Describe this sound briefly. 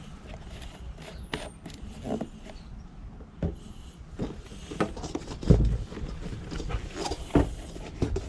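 Irregular clicks, knocks and rubbing from hands working a tubeless mountain-bike tire and rim.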